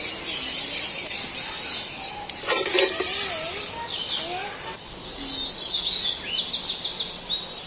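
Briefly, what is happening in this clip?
Hot oil sizzling as a malpua fries in an aluminium kadai.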